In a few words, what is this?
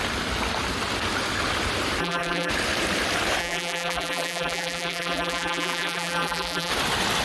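stream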